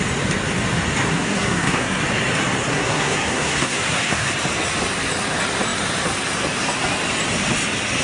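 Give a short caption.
VR Class Tk3 'Pikku-Jumbo' steam locomotive passing close by at low speed with its train, steam hissing, growing louder as it approaches.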